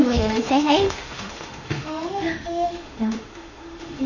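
Speech only: a young child's voice talking indistinctly in two short stretches.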